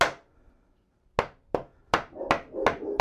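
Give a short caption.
Hand hammer striking the front of a Reliant 700cc engine to knock loose its water pump, which is stuck on corroded studs.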